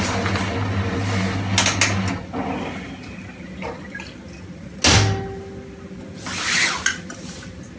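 Miele front-loading washing machine humming steadily as its drum runs down, the hum stopping about two and a half seconds in. About two and a half seconds later there is a single sharp click with a brief ringing after it, then a soft rustle and a small click.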